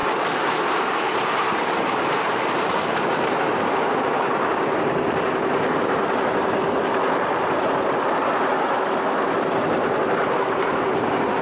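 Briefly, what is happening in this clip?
Bamboo train (norry) running along the rails: a steady loud rattle and rumble of its wheels on the track, with a faint steady hum from its small engine underneath.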